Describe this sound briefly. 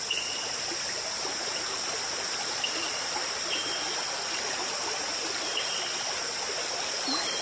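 Nature ambience.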